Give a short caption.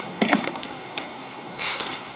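Light handling sounds: a few small sharp clicks and rustles as wires with push-on spade connectors are worked onto the circuit board inside a plastic electric fence energiser housing.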